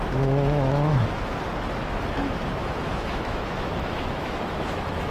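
Heavy tropical rain pouring down steadily. About half a second in, a man gives a short wordless vocal sound.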